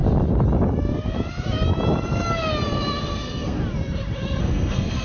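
Small engine of an engine-powered RC car revving high, its whine rising and falling as the car accelerates and slows through the corners. Heavy wind noise on the microphone rumbles underneath.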